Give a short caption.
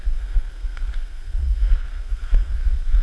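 Wind rumbling and buffeting on the microphone while skiing on snowblades through deep snow, with a faint on-and-off hiss of the skis sliding and a few small clicks.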